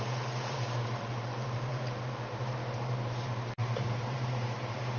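Kitchen fan running with a steady low hum and an even hiss, broken by a momentary dropout about three and a half seconds in.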